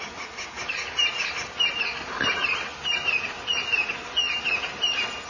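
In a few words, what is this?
insects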